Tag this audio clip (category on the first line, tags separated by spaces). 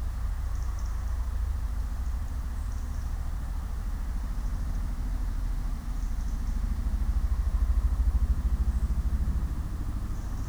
Soundscapes > Nature
alice-holt-forest phenological-recording meadow natural-soundscape soundscape